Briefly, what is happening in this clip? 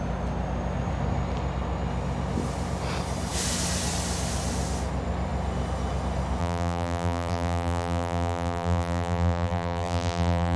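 A diesel-hauled GO Transit bilevel commuter train at the platform: the engine hums steadily.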